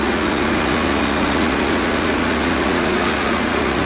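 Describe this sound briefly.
Wood-Mizer LX150 portable band sawmill running at working speed, its engine a steady loud drone while the saw head travels along upright log rounds, cutting them into cookies.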